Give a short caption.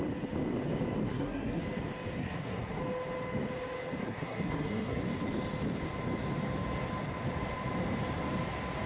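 A freight train of tank wagons behind an EH200 electric locomotive rolls across a concrete railway bridge: a steady rumble and clatter of wheels on rail.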